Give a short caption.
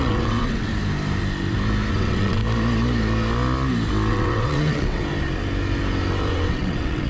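Single-cylinder four-stroke dirt bike engine being ridden on a trail.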